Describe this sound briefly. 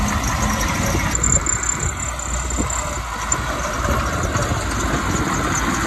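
Heavy earth-moving machinery's diesel engine running steadily.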